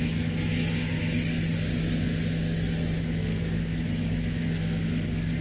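Electric sheep-shearing machine running steadily: a constant-pitch mechanical hum with a hiss above it.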